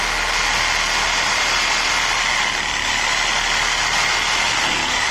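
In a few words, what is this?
power tool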